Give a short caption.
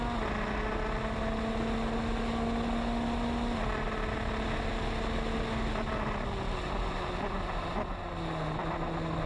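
MG Lola EX257 prototype's turbocharged four-cylinder race engine at full throttle, heard onboard with wind rush, its pitch climbing slowly through each gear and dropping at several upshifts.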